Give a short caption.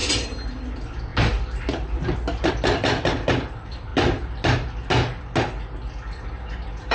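Metal spoon knocking and scraping against a bowl of mashed potato while scooping it out.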